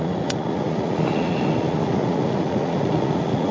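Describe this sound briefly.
Steady low hum of road traffic and an idling car engine, heard from inside a car.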